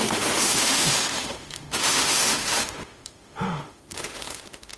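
Tissue paper crinkling and rustling as it is pulled out of a cardboard gift box, in two long stretches over the first three seconds, followed by a brief falling voice sound.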